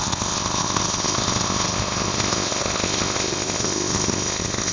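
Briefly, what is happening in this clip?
Electric power hammer driving a length of rebar down into the ground through a pipe form in a concrete floor, with rapid, continuous hammering.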